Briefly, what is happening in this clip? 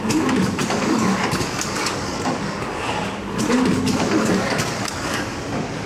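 Factory machines running in three short clips: first a steady hum.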